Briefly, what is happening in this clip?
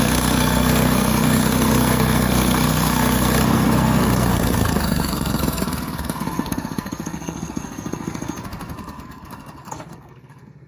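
Gasoline engine of a Central Machinery bandsaw sawmill running at a steady speed while the band blade cuts through a timber cant.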